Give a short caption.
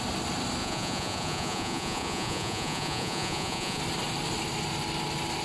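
Four-screw cast stretch film extrusion line running: a steady machine drone of its drive motors and cooling fans, with a few steady tones over a hiss.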